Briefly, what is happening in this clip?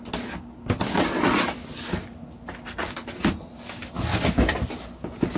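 Packing tape being peeled and torn off the seam of a cardboard shipping box, with irregular rustles, scrapes and light knocks of hands on the cardboard.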